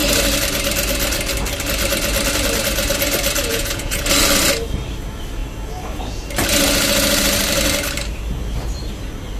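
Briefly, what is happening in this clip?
Industrial flat-bed sewing machine stitching in short runs, with a steady motor whine under the rapid needle strokes.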